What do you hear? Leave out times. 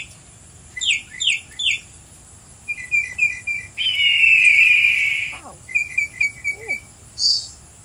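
Small songbirds chirping and singing, with short repeated phrases, fast trills and quick downward-sweeping notes following one another.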